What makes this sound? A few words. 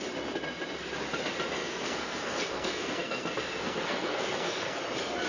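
train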